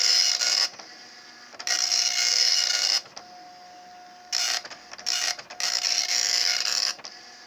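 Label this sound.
dot matrix printer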